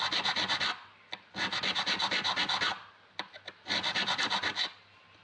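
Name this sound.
fret file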